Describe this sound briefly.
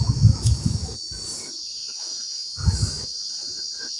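Steady high-pitched insect chirring, like crickets.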